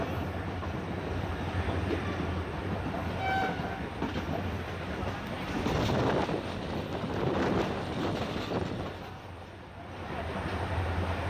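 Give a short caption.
Passenger train running at speed, heard from inside a carriage at its window: a steady rumble and rattle of wheels on the rails. Three short horn blasts sound over the first two-thirds, the first a little longer than the other two.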